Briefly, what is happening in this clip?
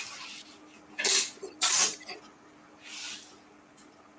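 A few brief rustling, scraping handling sounds from hands pressing strips of cookie dough together on a paper-covered mat.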